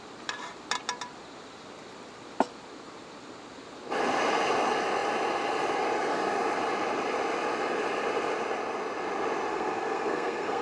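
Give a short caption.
Single-burner camping gas stove running.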